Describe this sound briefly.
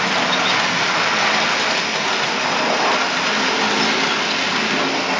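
Model diesel locomotives (M62 and TE3 models) running along the track.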